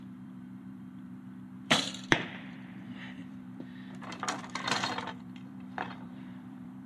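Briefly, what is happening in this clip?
Shot from an old Bear compound bow.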